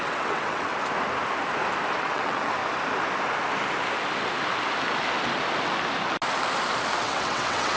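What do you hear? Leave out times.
Steady outdoor background hiss, even and unbroken.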